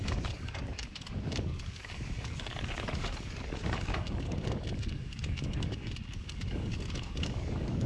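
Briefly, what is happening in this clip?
Mountain bike rolling down a rough dirt and grass trail: a steady rumble of wind buffeting the microphone and tyres on the ground, with frequent clatter and knocks from the bike jolting over rocks and bumps.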